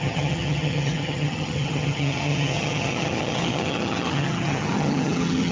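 A motor vehicle's engine running close by, a low rapid throb, its pitch shifting about four seconds in.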